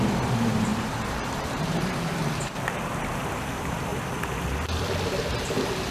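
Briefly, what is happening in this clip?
Steady rush of water falling over rocks in a water feature.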